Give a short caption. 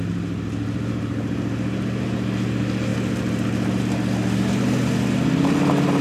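Land Rover Discovery's Rover V8 engine, with a tuned camshaft and remap, held at high revs under load as the truck churns through deep mud on 37-inch Super Swamper Bogger tyres, wheels spinning and spraying mud.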